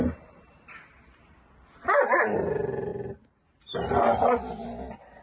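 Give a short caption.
Two dogs play-fighting: a string of short barks and growls in separate bursts.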